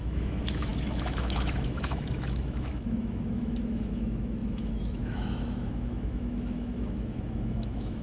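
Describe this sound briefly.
A boat's motor running with a steady hum and low rumble.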